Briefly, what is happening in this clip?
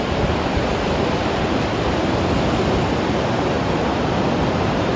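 Ocean surf breaking on a sandy beach: a steady wash of noise with no let-up.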